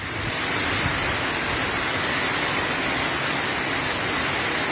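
Heavy tropical-storm rain pouring down, a steady, even hiss.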